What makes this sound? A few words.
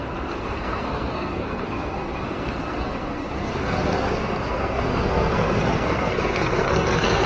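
diesel locomotive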